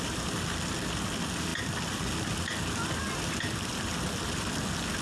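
Steady hiss of water spraying from splash-pad fountains, broken by three sharp clicks about a second apart.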